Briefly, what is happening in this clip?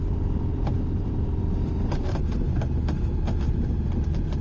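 Skyranger microlight's Rotax 912 four-cylinder engine and propeller running steadily at low power while it taxis on grass, heard from inside the open cockpit. Irregular short knocks and rattles are scattered through it.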